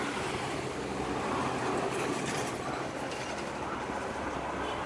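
Road traffic passing: a heavy truck's engine running as it goes by with scooters and a car. A steady mix of engine hum and tyre noise.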